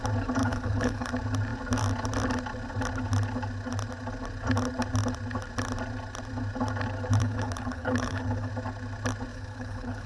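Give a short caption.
Four-wheel-drive vehicle's engine running steadily at low revs on a rough gravel track, with frequent clicks and rattles as it jolts over stones.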